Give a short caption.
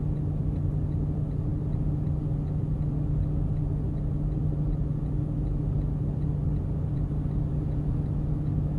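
Vehicle engine and road noise heard from inside the cab while driving at a steady speed on the highway: an even, unchanging low hum over a haze of tyre noise.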